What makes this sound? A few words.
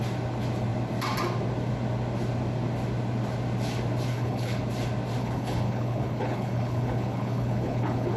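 knock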